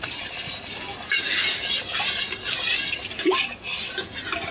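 Hands smearing wet mud paste over the outside of an aluminium cooking pot, giving an uneven wet squelching and smearing, with a sharper sound about a second in. The mud coating (lep) is put on so soot from the wood-fired chulha washes off the pot easily.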